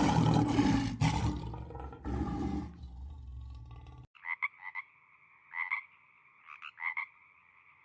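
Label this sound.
lion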